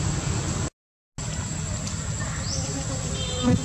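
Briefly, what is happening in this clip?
Outdoor insect drone with a steady high whine over a low background rumble.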